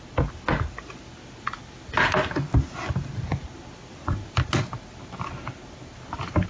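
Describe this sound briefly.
Irregular light taps and clicks from a stamp being inked with an ink pad and a stamping platform being handled.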